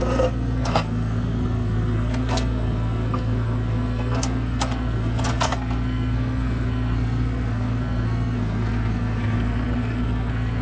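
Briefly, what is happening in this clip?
Bobcat E35 mini excavator's diesel engine running steadily while its boom, arm and bucket are worked hydraulically.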